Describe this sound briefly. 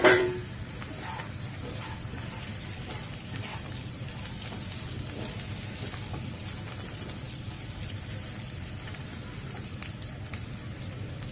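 Onions, green chillies and batter-fried mushrooms sizzling steadily in hot oil in a wok over a high gas flame as they are stirred together.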